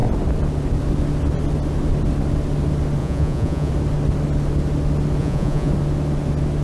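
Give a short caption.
Outboard motor of a small aluminium boat running steadily at speed, with water rushing along the hull and wind buffeting the microphone.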